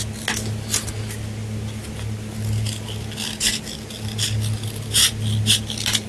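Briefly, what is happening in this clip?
Scissors cutting paper: irregular short snips and clicks, faint overall, with paper being handled. A faint steady low hum runs underneath.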